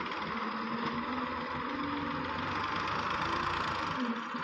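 Massey Ferguson 135 tractor's diesel engine running and working as its front loader drives into a sand pile, with a low tone that wavers up and down in pitch.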